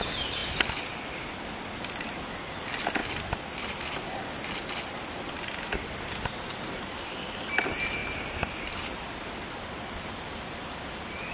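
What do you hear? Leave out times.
Forest ambience: a steady, high-pitched insect drone, with scattered short bird calls and a couple of sharp clicks.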